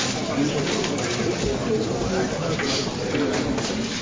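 Low murmur of many people talking among themselves in a meeting room, no single voice standing out, with scattered sharp clicks.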